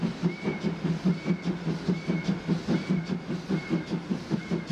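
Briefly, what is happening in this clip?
DB class 64 steam tank locomotive 64 419 hauling its train, its exhaust chuffing in fast, even beats.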